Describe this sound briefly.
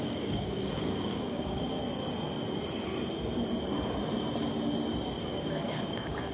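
Insects chirping in a fast, even pulsing trill.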